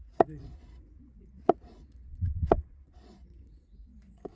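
Kitchen knife chopping tomatoes on a wooden cutting board: four sharp knocks of the blade hitting the board, roughly a second apart.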